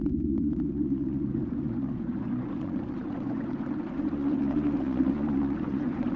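Rushing water rising about half a second in over a deep, steady drone.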